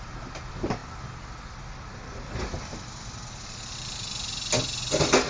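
Heavy wooden workbench on casters being pushed across the garage floor: a couple of single knocks, then a rising scraping rumble with several loud clunks near the end.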